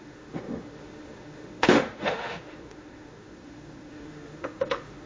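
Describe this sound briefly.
Keurig single-serve coffee maker being readied: several sharp plastic clicks and clunks as its lid handle is worked, a mug is set under the spout and the brew button is pressed.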